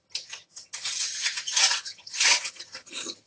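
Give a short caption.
Upper Deck hockey card pack wrappers being torn open and crinkled, with cards handled and shuffled between.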